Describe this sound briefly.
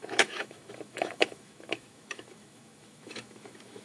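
IFAM E-50 brass padlock being clamped in a vise and worked with a tension wrench and pick.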